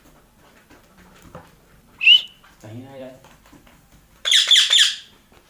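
Indian ringneck parakeet calling: one short, sharp whistled chirp about two seconds in, then a loud, harsh burst of three quick squawks near the end.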